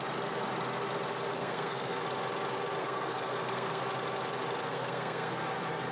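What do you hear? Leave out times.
35mm cinema projector running: a steady mechanical whirr with a constant hum that holds throughout.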